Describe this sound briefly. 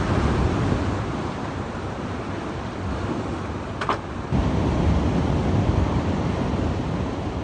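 Ocean surf washing over rocks in two swells that build and ease off.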